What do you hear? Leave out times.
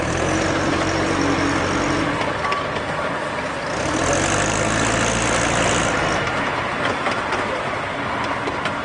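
Diesel engine of a 15-inch gauge locomotive working as it moves its train of coaches, the engine note changing pitch a few times. Three short hisses cut in over it.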